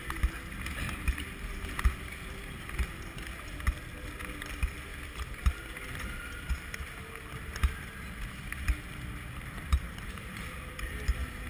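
Speed skates striding on ice: a steady hiss of blades and rushing air on the microphone, with a low thump about once half a second in step with the strides.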